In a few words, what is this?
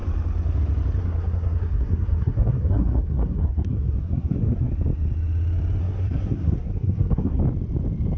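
motorcycle engine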